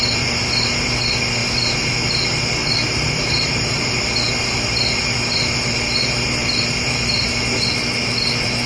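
Microwave oven running with a steady low hum, under a cricket chirping evenly about two and a half times a second. Shortly before the end comes a brief crackling buzz: aluminum foil arcing inside the oven.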